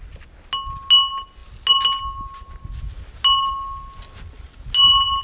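A small hanging metal bell struck by hand about six times at an uneven pace, each strike ringing on in one clear tone for up to a second.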